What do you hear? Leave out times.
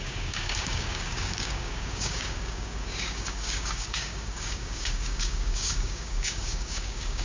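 Book handling at a shelf: a scatter of light rustles and taps of paper and covers, as a book is taken down and opened, over a steady low rumble.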